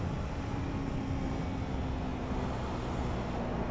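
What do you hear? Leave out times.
Motorcycle engine running under steady throttle with wind rushing over the bike-mounted camera, the engine pitch shifting gently.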